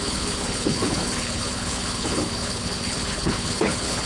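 A boat's engine idling steadily, with a few short knocks; the loudest comes near the end.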